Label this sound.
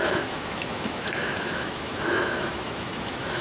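sniffing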